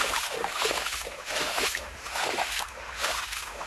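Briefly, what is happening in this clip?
Legs wading through shallow river water, a splash and slosh with each stride.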